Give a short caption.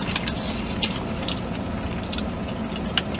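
Steady low rumble inside a vehicle cab.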